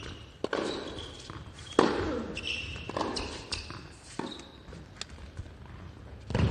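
Tennis rally on an indoor hard court: sharp racket strikes and ball bounces about every second, echoing in the hall, with shoe squeaks in between. Near the end the crowd noise rises as the point ends.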